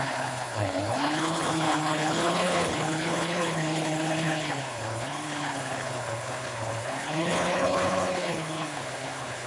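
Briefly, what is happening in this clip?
Husqvarna 365 X-Torq two-stroke chainsaw at high throttle cutting into a block of wood, its pitch sagging and recovering again and again as the chain bites and the engine takes the load.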